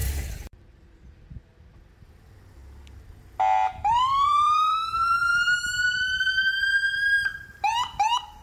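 Police siren: a short horn blast, then one long wail rising in pitch for about three and a half seconds and cutting off, followed by two quick whoops. Under half a second in, a low engine rumble stops abruptly.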